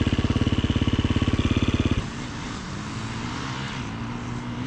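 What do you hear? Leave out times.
Husqvarna FE 350 single-cylinder four-stroke dirt bike engine pulling up a steep dirt climb, its pitch wavering with the throttle.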